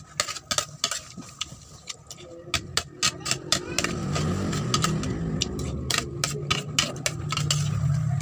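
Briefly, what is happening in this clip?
Close-up mouth sounds of eating noodles: chewing and wet lip-smacking, heard as many quick sharp clicks, over a steady low hum.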